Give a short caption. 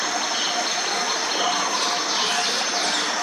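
Outdoor tree-canopy ambience.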